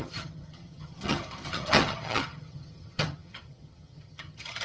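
Knocks and short rattles of kitchen handling off-camera as an ice tray is fetched: several separate bumps, the loudest about two seconds in, and a sharp click a little after three seconds.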